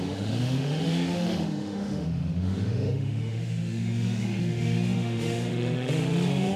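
Engines of several front-wheel-drive figure-8 race cars revving and running, their pitch rising and falling as the drivers get on and off the throttle.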